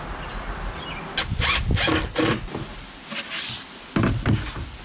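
Handling sounds of glue-up woodwork: a wood glue bottle being squeezed and a wooden edge strip being set and pressed against a plywood board. They come as a few short scrapes and knocks, the loudest bunched near the middle and one more just after four seconds.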